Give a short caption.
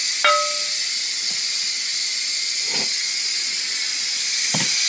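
Instant Pot electric pressure cooker venting steam through its release valve on a quick release: a steady high hiss.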